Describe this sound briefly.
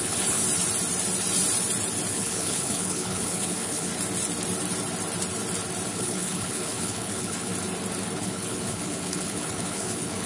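Ragi dosa sizzling on a hot iron tawa while a metal spatula scrapes and clicks against the pan, over a steady hum.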